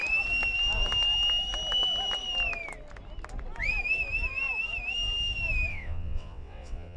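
Referee's whistle blown in two long, high blasts, the second with a slight trill, signalling the try that has just been scored. Spectators and players talk underneath.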